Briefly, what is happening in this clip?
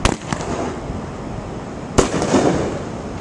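Consumer aerial fireworks going off.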